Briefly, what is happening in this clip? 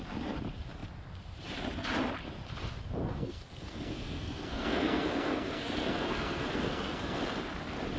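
Snowboard riding over groomed snow.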